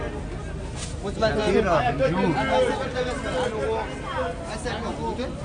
Belleville, Paris, France - Soundwalk through Pere-Lachaise Market
Soundwalk through Pere-Lachaise Market at Ménilmontant, Paris.
Zoom H4n
8 August 2014, ~12:00